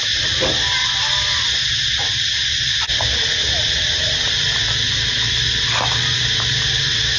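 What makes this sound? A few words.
monkey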